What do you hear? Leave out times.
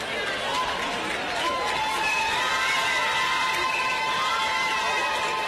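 Spectators in a large hall shouting and cheering over one another, many voices at once.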